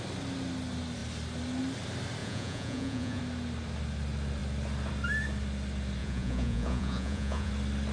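Suzuki SJ410's small four-cylinder petrol engine running at low revs under load as the 4x4 crawls up a steep bank. Its pitch rises and falls gently with the throttle.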